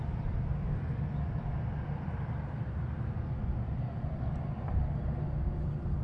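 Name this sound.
jet engine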